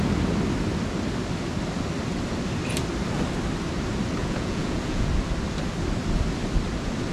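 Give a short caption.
Steady rushing noise of a mountain creek flowing past camp.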